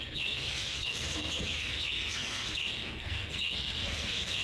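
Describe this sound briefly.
A flock of budgerigars chattering steadily, a dense unbroken mix of chirps and warbles.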